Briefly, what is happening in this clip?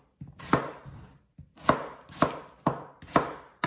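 Chef's knife dicing white potatoes on a plastic cutting board.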